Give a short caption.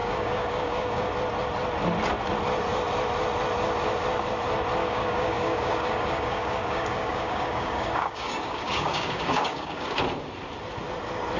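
Grab lorry's engine and hydraulic crane running steadily under load, with a wavering whine through the steady noise.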